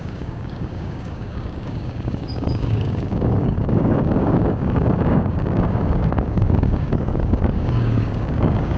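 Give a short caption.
Town street traffic heard from a moving car: steady road and engine rumble, with three short horn toots from passing vehicles.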